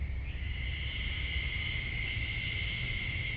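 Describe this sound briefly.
A night insect trills steadily at a high pitch in long, unbroken runs.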